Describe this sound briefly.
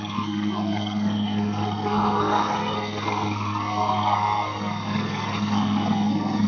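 HAL Dhruv helicopter's twin turbine engines and main rotor running at close range, a steady turbine whine over the rotor drone, as it lifts off and hovers.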